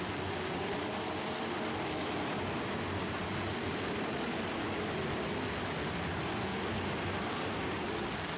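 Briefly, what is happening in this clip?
Many demolition derby cars' engines revving at once, a loud steady din of overlapping engine notes rising and falling as the cars push and ram each other.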